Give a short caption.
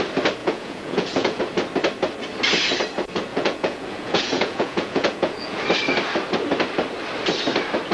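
Freight wagons of an iron ore train rolling past, wheels clicking steadily over the rail joints in a continuous clickety-clack. Short higher metallic squeals from the wheels come through now and then.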